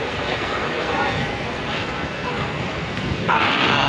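Steady wash of surf with wind on the microphone and faint voices in the background; about three and a half seconds in, a man breaks in with a loud open-mouthed exclamation.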